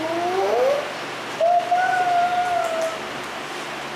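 A man's voice making drawn-out wordless sounds: a long tone rising in pitch in the first second, then after a short gap one steady, fairly high held note for about a second and a half.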